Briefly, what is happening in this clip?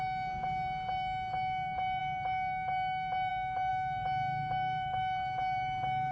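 Railway level-crossing warning bell ringing in a fast, steady, pulsing rhythm, over the low rumble of motorcycle engines waiting at the crossing.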